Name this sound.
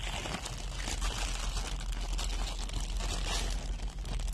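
plastic bag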